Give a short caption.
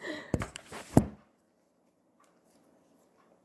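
Handling noise from the camera being picked up and moved: rubbing and rustling with clicks and a sharp knock.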